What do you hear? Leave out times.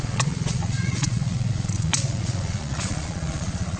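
A steady low rumble like an engine idling.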